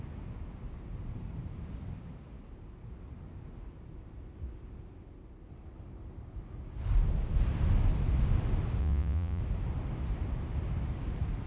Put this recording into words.
Recorded with a pair of DPA 4060s and a Marantz PDM661